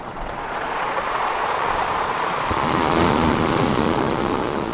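Ocean waves washing in as a steady rush, swelling into a louder surge about three seconds in.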